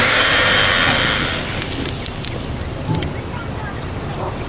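Canister vacuum cleaner motor winding down after being switched off, its whine falling in pitch and fading away over about two seconds. After that come faint ticks and a few small high squeaks.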